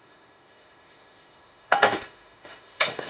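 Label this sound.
clatter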